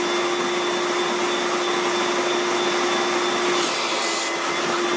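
Shop vac running steadily with a constant whine, its air flow through the hose driving a wooden reciprocating air engine.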